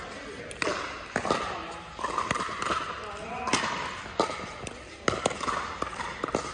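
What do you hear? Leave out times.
Pickleball being played in a large indoor hall: paddles strike a plastic ball and the ball bounces on the court, giving sharp hits at irregular intervals throughout, with people's voices talking over them.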